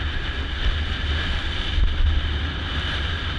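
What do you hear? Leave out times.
Wind rushing over a point-of-view camera's microphone, with rumble, thumps and rattle from a bike riding a rough dirt trail at speed. It builds steadily and is loudest.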